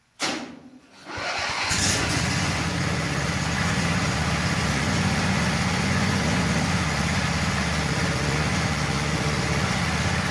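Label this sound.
engine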